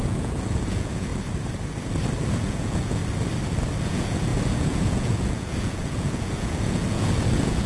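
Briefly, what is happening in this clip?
Airflow rushing over a wing-mounted camera on an electric RC plane in flight.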